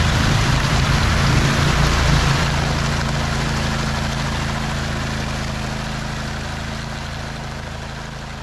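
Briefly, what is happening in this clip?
Construction machinery engine running steadily under a hissing rush of noise.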